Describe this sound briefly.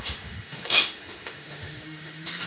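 Hammer tapping a new oil seal into a motorcycle engine case cover, striking an old seal laid on top as a drift. A few sharp metallic knocks.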